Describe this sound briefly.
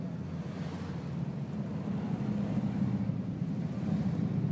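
A stream of large touring motorcycles riding past one after another, their engines running loud and steady, the sound swelling a little as each bike goes by.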